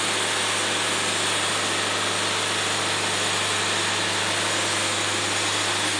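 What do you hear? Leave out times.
Wood-Mizer LT70 bandsaw mill running, its band blade cutting through a board with a loud, steady drone.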